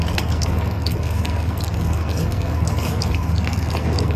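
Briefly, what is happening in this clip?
Shiba Inu puppies lapping and licking soft, wet weaning food from a plate: many small, irregular wet clicks and smacks. A steady low hum runs underneath.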